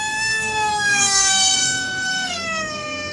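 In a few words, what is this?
RC airplane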